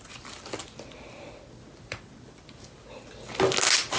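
Mostly quiet room tone with a faint click about two seconds in; near the end, a short loud squishing, crackling handling noise as blue homemade slime is squeezed in the hands.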